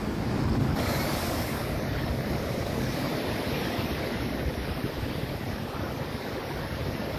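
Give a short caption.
Ocean surf churning and breaking against lava rocks at the foot of a sea cliff, with wind buffeting the microphone.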